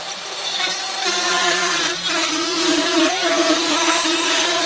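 Bosch trim router running at speed, its bit cutting a circular groove in a wooden board as it is swung around a circle-cutting jig. A steady high whine whose pitch wavers slightly under load; it cuts off abruptly at the end.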